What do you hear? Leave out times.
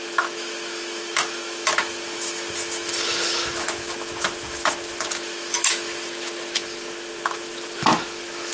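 Scattered light clicks and taps of a desktop PC power supply's sheet-metal case, wiring and circuit board being handled as the board is pulled free.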